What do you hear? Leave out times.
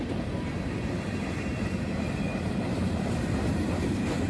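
Freight train cars (covered hoppers and boxcars) rolling past at close range: a steady, loud rumble of steel wheels running on the rails.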